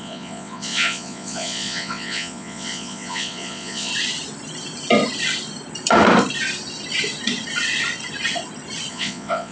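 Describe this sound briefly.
Wooden spatula stirring shredded chicken and onions in a non-stick frying pan: scattered knocks and scrapes against the pan, with one louder knock late on.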